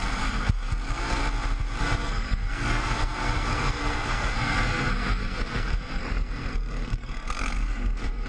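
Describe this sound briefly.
Yamaha Raptor 660 quad's single-cylinder four-stroke engine running under load as it is ridden along a dirt track, its pitch rising and falling as the throttle opens and closes. A steady low wind rumble sits underneath on the helmet-mounted microphone.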